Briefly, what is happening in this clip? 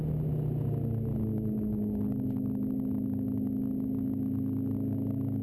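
Renault Clio 172's 2.0-litre four-cylinder engine running hard under load on track, heard from inside the cabin over tyre and road noise.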